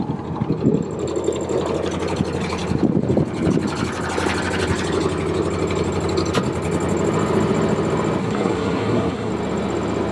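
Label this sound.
boat engine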